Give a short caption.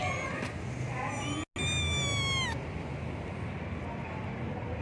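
Cat meowing repeatedly.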